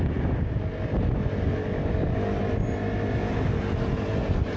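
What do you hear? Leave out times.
Honda Forza 125 scooter's single-cylinder four-stroke engine running under way, with heavy wind rush on the microphone.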